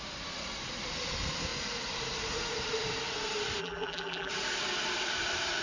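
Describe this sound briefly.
Electric commuter train pulling into a station and braking to a stop.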